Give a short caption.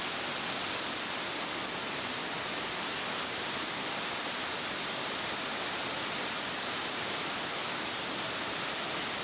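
Whitewater river rapids rushing over boulders, a loud, steady rush of water.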